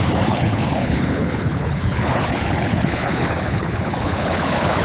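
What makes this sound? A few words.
sea waves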